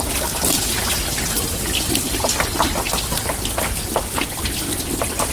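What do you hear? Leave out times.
Water trickling and pouring off a turning water wheel: a steady splashing run of water with many small, irregular splashes and drips.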